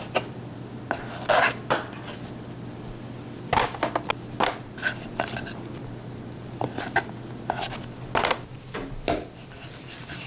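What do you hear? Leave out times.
Scattered sharp taps and knocks from a plastic dough scraper cutting bread dough against a bamboo cutting board, and from dough pieces being handled and set down. The taps come irregularly, a dozen or so loud ones.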